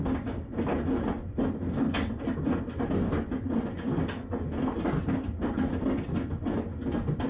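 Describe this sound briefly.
Maytag washing machine running.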